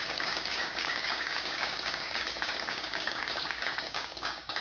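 A group of about a dozen people clapping their hands in applause: a dense, steady patter of claps.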